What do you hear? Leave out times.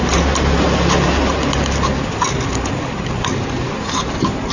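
Small flat-blade tester screwdriver prying and scraping at the edge of an LED bulb's circuit board, where it sits in a silicone-sealed plastic housing, giving faint scratching and a few sharp clicks as the board is levered loose.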